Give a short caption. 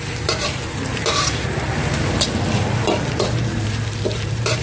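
Metal spatula scraping and knocking against a metal wok in irregular strokes as Chinese kale, sausage and egg are stir-fried, over a steady sizzle of the food frying.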